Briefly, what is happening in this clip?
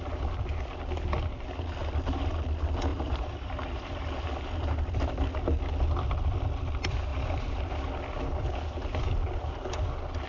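Wind rumbling on the microphone while riding a mountain bike, over a steady droning hum, with a few sharp rattles and clicks.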